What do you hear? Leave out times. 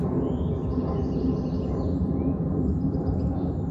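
Small birds chirping and calling in short scattered notes, over a steady low background rumble.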